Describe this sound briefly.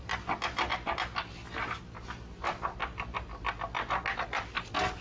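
Handling noise of a rusty antique hand saw in gloved hands.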